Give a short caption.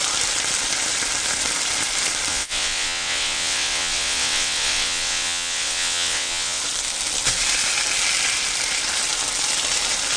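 Besan pudla (gram-flour pancake) sizzling as it fries in the pan.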